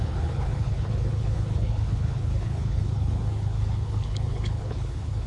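A steady low rumble, with a few faint short high ticks in the second half.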